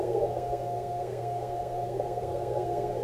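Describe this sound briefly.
Morse code (CW) from another station received on an Icom IC-7300 in the 40 m band: a single tone keyed in dots and dashes at about 20 words per minute, over band hiss narrowed by the radio's 500 Hz filter, with a steady low hum underneath.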